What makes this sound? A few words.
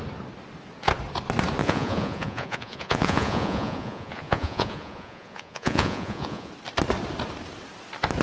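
fireworks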